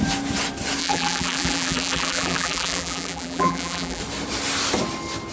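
Palms rubbing and rolling a ball of soft yeast dough on a floured work surface to round it into a bun: a soft dry rubbing, loudest about a half to two and a half seconds in.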